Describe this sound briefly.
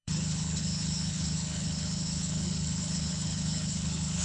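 Steady low hum of an engine running, with a thin high whine that drifts up and down in pitch.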